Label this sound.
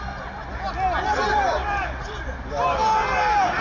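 shouting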